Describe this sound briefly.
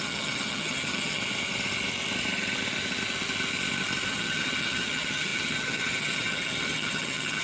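Steady hum of a small electric motor running on the repair bench, even and unchanging.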